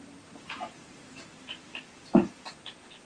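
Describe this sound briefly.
Light, faint clicks and taps of small clay and ceramic teaware being handled on a bamboo tea tray, including the lid of a clay teapot, spread sparsely through the stretch.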